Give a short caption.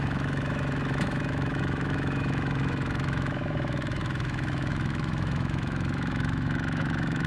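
Two-wheel walking tractor's single-cylinder diesel engine running steadily under load while it pulls a loaded trailer through mud.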